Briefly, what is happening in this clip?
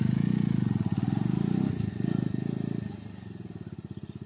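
Bajaj Dominar 250's single-cylinder engine as the motorcycle rides up, passes close by and pulls away.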